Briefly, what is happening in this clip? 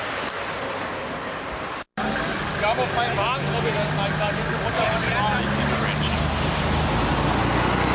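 Street traffic: car engines running and shifting in pitch as vehicles move off, with people talking.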